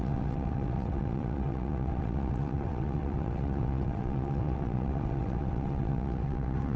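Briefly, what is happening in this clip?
Steady cabin noise of an Airbus A320 in cruise, heard from a window seat over the wing: the jet engines' low roar and rushing airflow, with a steady whining tone above it.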